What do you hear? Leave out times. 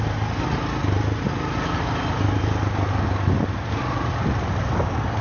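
Quad bike engine running while riding, its revs rising and falling again and again.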